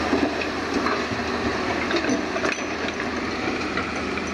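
Hitachi hydraulic excavator's diesel engine running under load while it loads soil into a dump truck, with scattered knocks and clatter of earth and stones dropping into the truck's steel bed.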